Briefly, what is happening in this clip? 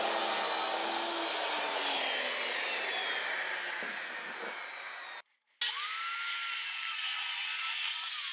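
Bosch circular saw running and crosscutting the ends of red cedar boards.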